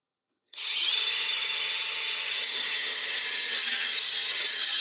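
Cordless angle grinder starting up under a second in and running at a steady high whine as it cuts a notch into the end of a metal pipe.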